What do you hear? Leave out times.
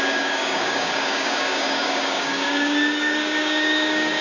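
Bucket-top shop vacuum switched on, whining up to speed and running steadily as the suction for a vacuum-forming table.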